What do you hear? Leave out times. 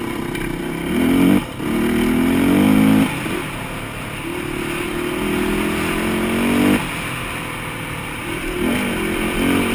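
Yamaha dirt bike engine revving up and easing off over and over as it is ridden over a rough dirt trail, its pitch rising in several long pulls.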